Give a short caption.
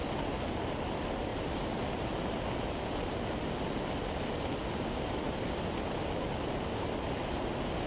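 Steady, loud wind rush from air streaming over a camera mounted under the wing of a Schweizer 2-33 glider in engineless gliding flight.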